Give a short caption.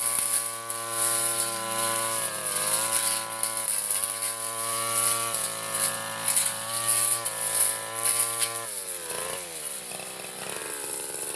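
Backpack brush cutter's small petrol engine running at high revs while cutting grass to the soil, with brief dips in speed.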